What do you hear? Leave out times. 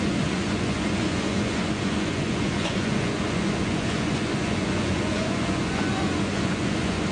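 Steady cabin noise inside a Boeing 777-300ER during pushback: an even rush of air with a low, steady hum underneath.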